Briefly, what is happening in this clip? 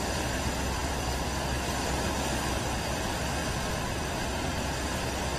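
Steady low rumble under an even hiss, with no distinct events: outdoor seaside ambience of wind and sea.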